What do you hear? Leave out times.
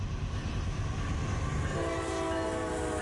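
Diesel freight locomotives approaching and passing close beneath, their engine rumble and the clatter of the train growing steadily louder.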